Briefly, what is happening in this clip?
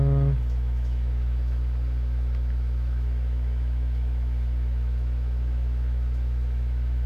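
Steady low electrical hum, mains hum picked up in the headset microphone's recording chain.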